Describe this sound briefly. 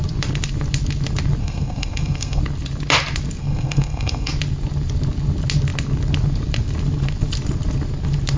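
Wood fire crackling steadily, with frequent small snaps over a low steady rumble. Three louder pops stand out.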